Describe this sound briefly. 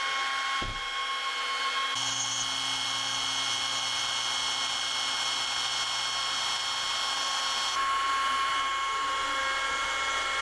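A home-built CNC router relief-carving native red cedar with a small bit: a steady spindle whine over the hiss of the cut.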